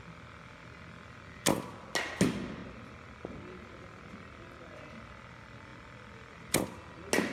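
Sharp cracks of batting practice: a bat striking pitching-machine balls, with the thwack of the machine and the ball's impact mixed in. They come in two quick clusters of two or two, about one and a half seconds in and again near the end.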